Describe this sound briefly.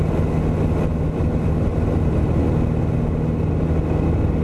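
Piper PA-28's piston engine and propeller running steadily at takeoff power, heard from inside the cockpit.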